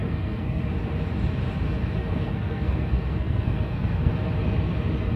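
Open ore wagons of a long freight train rolling along the rails beneath a viaduct: a steady low rumble of wheels on track.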